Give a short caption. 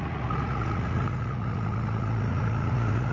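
A JCB backhoe loader's diesel engine running under load as it pushes and carries earth.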